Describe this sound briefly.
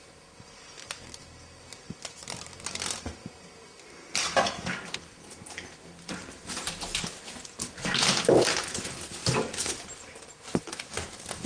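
A cat scrambling after a moth: irregular rustling, bumps and clatters in bursts.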